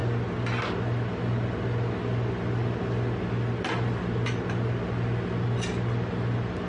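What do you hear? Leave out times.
Steel spatulas chopping and scraping freezing ice cream mix on a metal cold plate.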